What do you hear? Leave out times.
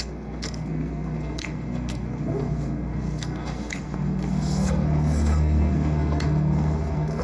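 Close-up chewing and biting of raw cactus pieces: crunches and wet mouth clicks throughout.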